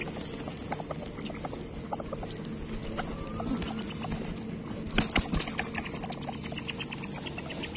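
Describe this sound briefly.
Feral pigeons and mandarin ducks crowding in to feed: a patter of quick pecks and scuffles on gravel and a hand.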